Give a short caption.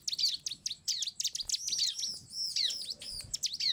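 Bar-winged prinia (ciblek) singing.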